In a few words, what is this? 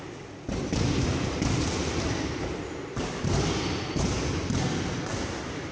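punches on mitts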